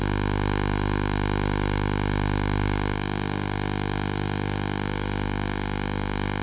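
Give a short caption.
Steady electrical hum over a faint hiss, with no other sound.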